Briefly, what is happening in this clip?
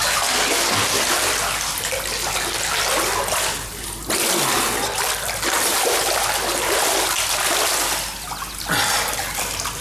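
Pool water splashing and sloshing as a person swims and moves about in it, with several louder surges of splashing.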